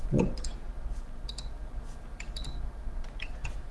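Computer mouse clicking: scattered single clicks, some in quick pairs, over a low steady hum.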